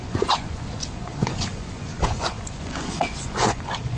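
A handful of short, sharp knocks and scrapes, about five in four seconds, the loudest a little after three seconds in: handling noises as a small fish is swung in on the line and landed.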